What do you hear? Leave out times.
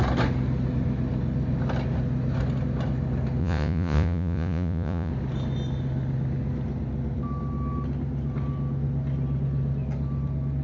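Construction machinery engines running steadily.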